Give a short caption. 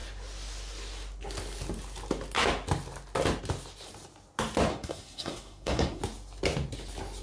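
Packaging being torn open and handled, crinkling.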